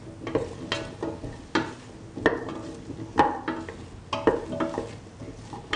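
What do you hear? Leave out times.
Spatula scraping and turning chopped potato, carrot, tomato and green chilli pieces in a stainless steel pan in repeated strokes, over a low sizzle of the vegetables sautéing in oil.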